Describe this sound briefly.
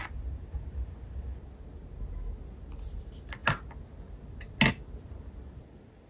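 Close, quiet handling of a plastic model wheel and a spring clip on a workbench: a soft scrape.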